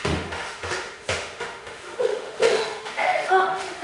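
A few sharp thumps on a concrete floor, each ringing briefly in the echoing garage, with a child's brief vocal sounds in between.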